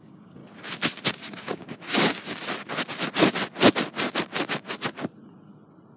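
Phone microphone being handled and rubbed, a dense run of irregular rustling and scraping noises that starts about a second in and stops abruptly a little after five seconds.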